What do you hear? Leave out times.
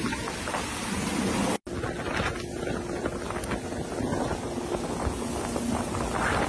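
Hurricane-force wind buffeting the microphone in gusts over the rush of churning storm-surge water.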